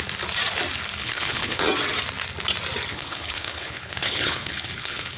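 Battered pieces crackling and sizzling in hot oil in a steel wok during their second frying, as a metal skimmer stirs them and knocks against the wok. There is a sharp clink about one and a half seconds in.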